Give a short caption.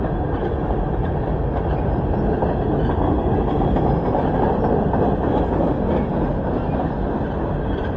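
Norfolk Southern freight train's tank cars and boxcars rolling past across a steel truss bridge: a steady, loud rumble of steel wheels on rail.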